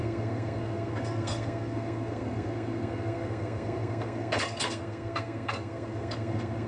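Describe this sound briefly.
Sardines in tomato sauce simmering in a wok under a glass lid, over a steady low hum. A few sharp clinks of the pot and lid.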